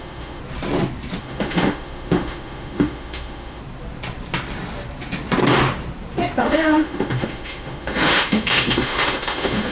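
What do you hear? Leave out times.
Metal hockey card tins being handled and opened on a glass counter: scattered sharp clicks and knocks of tin and lid.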